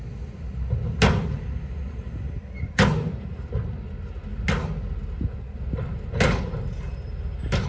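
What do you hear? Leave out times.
Heavy diesel machinery running: a dump truck and a wheel loader working a load of stone.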